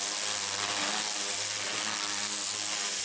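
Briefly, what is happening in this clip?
Pressure washer blasting a steel vehicle chassis.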